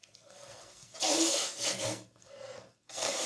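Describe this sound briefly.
A person coughing and clearing the throat of catarrh left behind by a chest infection that is clearing up. The sounds come as separate bursts.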